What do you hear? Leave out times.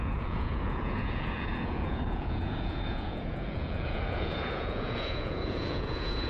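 McDonnell Douglas MD-82 jet airliner passing on landing approach: steady, loud jet engine noise from its two rear-mounted Pratt & Whitney JT8D turbofans.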